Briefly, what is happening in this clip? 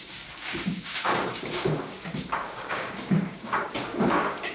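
A litter of young puppies, about five and a half weeks old, whimpering and yipping in many short calls, over the scuffle of paws and toys as they play.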